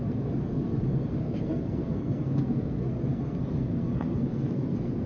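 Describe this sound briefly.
Steady cabin noise inside an Airbus A350 airliner in flight: a low, even rumble of engines and rushing air, with a faint steady tone above it and a few faint ticks.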